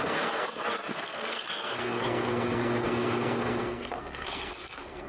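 Workshop machinery: a hiss with scattered clicks, then a steady machine hum about two seconds in. Near the end come light metallic clinks as steel springs are dropped into oil filter canisters.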